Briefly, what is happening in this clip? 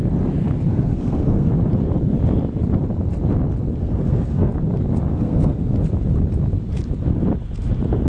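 Wind buffeting the microphone: a loud, gusty low rumble that rises and falls in waves.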